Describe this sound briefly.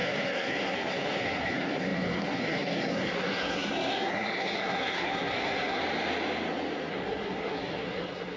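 Model Class 158 diesel multiple unit pulling away and running past along the track.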